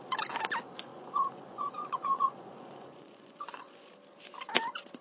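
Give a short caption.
Colored pencil scratching on sketchbook paper in short strokes.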